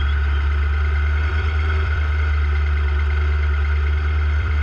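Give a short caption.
Onboard sound of a single-seater formula racing car's engine, revving up and dropping off again and again through tight chicanes.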